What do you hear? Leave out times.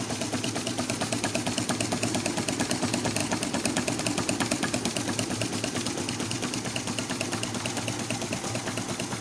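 Home-built two-cylinder gamma-type Stirling engine running: a fast, even mechanical clatter from its crank and linkages.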